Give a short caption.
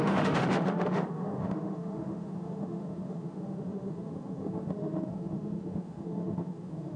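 Thunder.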